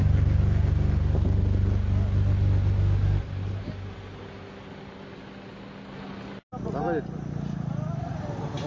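Motor vehicle engine running close by, a loud low steady hum that drops away about three and a half seconds in, leaving quieter road traffic. After a sudden break near the end, people's voices.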